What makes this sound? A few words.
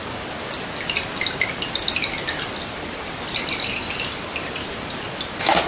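dripping liquid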